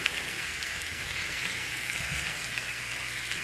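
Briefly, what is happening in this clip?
Baby potatoes sizzling steadily as they fry in a skillet. A spoon knocks and scrapes against the pan a few times as they are stirred.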